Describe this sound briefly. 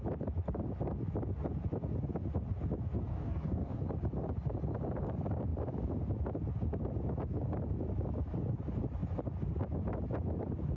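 Wind buffeting the microphone on the deck of a warship under way at sea. It makes a loud, steady rush of noise that hardly changes.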